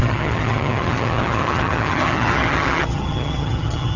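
A road vehicle approaching, its rushing noise growing louder for about three seconds and then cut off abruptly.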